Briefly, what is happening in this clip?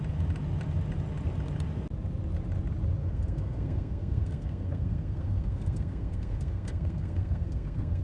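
Car driving, heard from inside the cabin: steady, loud engine and road rumble.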